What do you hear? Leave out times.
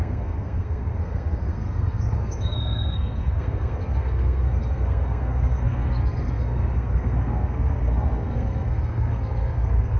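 Wind blowing steadily.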